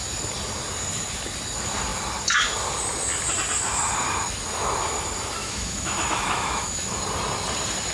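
Steady high-pitched insect drone of tropical forest, with one sharp, loud call that falls quickly in pitch about two seconds in.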